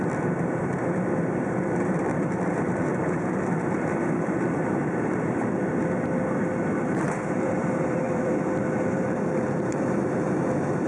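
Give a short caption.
Boeing 757 jet engines idling as the aircraft taxis, heard inside the cabin: a steady rumble with a faint steady hum and a high tone over it.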